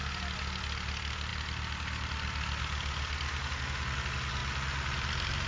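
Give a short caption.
Farm tractor's diesel engine running slowly while it pulls a loaded trolley.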